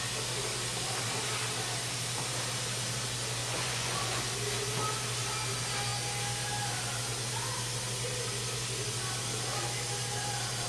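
Steady hiss with a constant low hum underneath, unchanging throughout.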